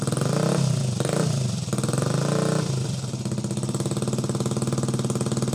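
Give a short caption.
Yamaha Jupiter Z's swapped four-stroke single (Vixion cylinder block, Jupiter MX head, PWK 26 carburettor) running on a stand through an aftermarket exhaust, the throttle blipped over and over so the revs keep rising and falling back toward idle: a sound check of the rebuilt engine.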